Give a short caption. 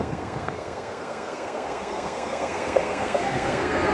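LNER A4 class three-cylinder Pacific steam locomotive 60007 Sir Nigel Gresley and its coaches passing through a station.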